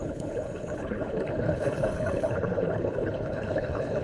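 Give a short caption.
Underwater ambience of a scuba dive: a steady muffled rush.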